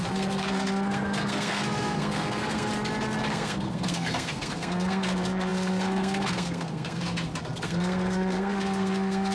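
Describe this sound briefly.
Rally car engine heard from inside the cabin under hard acceleration.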